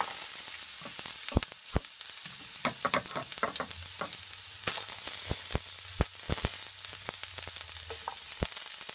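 Ginger slices and garlic cloves sizzling in hot cooking oil in a pot, a steady hiss, with several sharp taps through the middle as the garlic cloves land in the pot.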